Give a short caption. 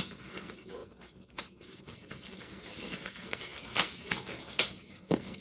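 Intermittent handling sounds: scattered sharp clicks and light knocks with patches of rustling, irregular and without any steady rhythm.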